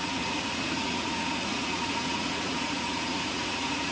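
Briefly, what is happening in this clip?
Large vertical band saw running and cutting through timber: a steady mechanical rushing noise with a high whine held throughout.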